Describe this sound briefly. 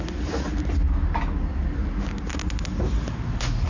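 Knocks, clicks and scrapes of a plastic portable toilet's door and walls as it is handled and pushed open, with phone handling rustle over a steady low rumble.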